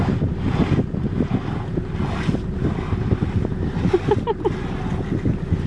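Elephant bull rubbing his head and trunk against a doum palm, his hide scraping on the bark in repeated strokes about every two-thirds of a second. Wind rumbles on the microphone underneath.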